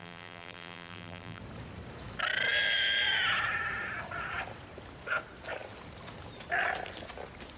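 A drawn-out animal call about two seconds in, lasting about two seconds, followed by two short calls, over a faint steady hiss.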